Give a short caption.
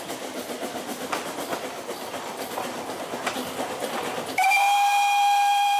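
Whistle of a narrow-gauge Bn2t steam tank locomotive.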